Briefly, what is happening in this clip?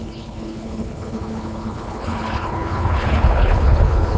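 Outdoor ambience of wind with insects chirping, over a faint steady low tone.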